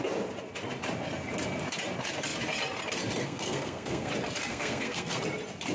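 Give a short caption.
Twin-shaft metal shredder running under load, its rotating cutter discs grinding and tearing scrap metal with continuous irregular crunching and cracking over the motor's drone.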